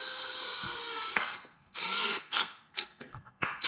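Cordless drill-driver driving a screw into a table leg: the motor runs steadily for about a second and a half and stops, then follows with about six short trigger bursts.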